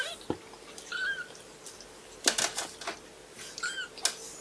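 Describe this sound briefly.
Three-week-old kittens mewing.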